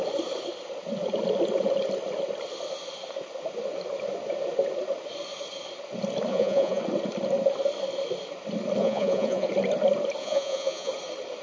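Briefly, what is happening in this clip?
A scuba diver breathing through a regulator underwater: a hiss on each inhale.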